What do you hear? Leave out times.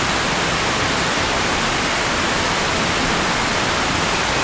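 Steady rushing of a forest river, an even wash of water noise.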